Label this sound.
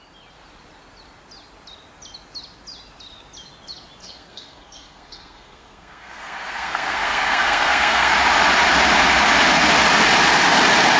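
passenger train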